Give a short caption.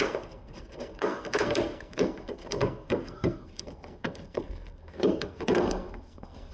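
Irregular clicks and knocks of a Fiat Doblo's plastic outside door handle being worked free of its opening in the door panel.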